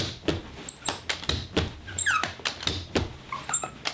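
A carpet knee kicker is bumped over and over, a run of knocks about twice a second as it stretches the carpet toward the wall. A short falling squeal comes about halfway through.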